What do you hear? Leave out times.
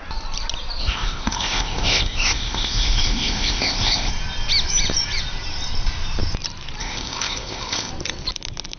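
Stone grinder (attukal) in use: the cylindrical stone roller is turned and knocked around the stone mortar, grinding a wet spice paste, with repeated scraping and knocking. Birds and chickens chirp in the background.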